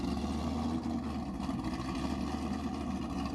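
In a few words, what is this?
car engine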